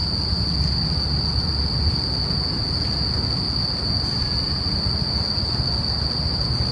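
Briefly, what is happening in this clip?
Night insects trilling in one steady, unbroken high note, with a low rumble underneath.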